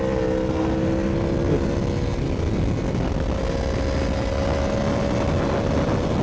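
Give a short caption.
Sport motorcycle engine running at high revs at highway speed, its pitch stepping down and up a few times with the throttle, over a constant rush of wind noise.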